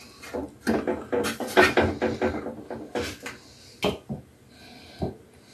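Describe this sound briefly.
Hands handling sauce-coated chicken drumsticks and setting them into an airfryer's mesh basket: two stretches of wet rustling and clicking, with a few single knocks between.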